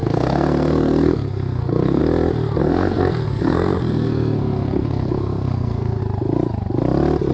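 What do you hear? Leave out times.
Honda CRF110F pit bike's small four-stroke single, fitted with an aftermarket exhaust, being ridden hard, its pitch climbing and dropping over and over as the throttle opens and closes through the gears.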